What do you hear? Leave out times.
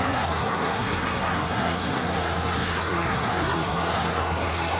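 Bell 206 JetRanger helicopter in low flight: the deep beat of its two-bladed main rotor under the steady high whine of its turbine engine.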